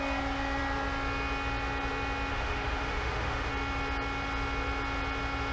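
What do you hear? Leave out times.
Pentair SuperFlo variable-speed pool pump running at 3000 RPM under load, a steady motor hum with a whine.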